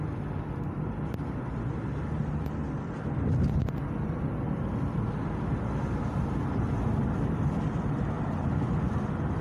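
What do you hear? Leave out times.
Steady road and engine rumble heard from inside a moving car.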